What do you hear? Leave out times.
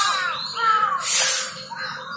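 Birds calling outdoors.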